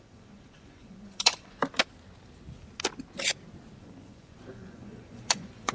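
Scattered sharp clicks and brief rustles in small clusters, about 1.5, 3.5 and 5.5 seconds in: ballot papers and pens being handled at the tables of a large meeting hall.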